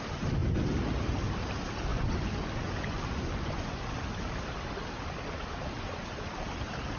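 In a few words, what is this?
thunderstorm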